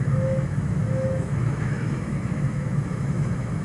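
Low, steady background noise of the broadcast audio, mostly a low hum, in a pause between spoken phrases, with two faint short tones in the first second and a half.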